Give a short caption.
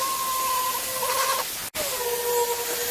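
Angle grinder running at a steady whine, its abrasive disc grinding rust and pitting off a steel cleaver blade with a hissing scrape of metal on the disc.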